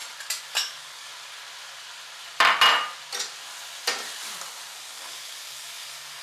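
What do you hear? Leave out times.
Chicken and mango stir-fry sizzling steadily in a hot pan, with a utensil knocking and scraping against the pan as it is stirred.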